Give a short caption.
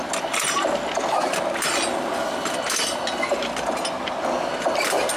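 Irregular sharp metallic clanks and clicks of rail fastening clips and hand tools being worked on a steel track, over the steady drone of an engine running.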